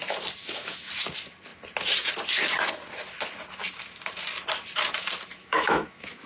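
Small scissors snipping out a piece of a rub-on transfer sheet in a series of short, irregular cuts, with the sheet's paper backing rustling as it is turned in the hands.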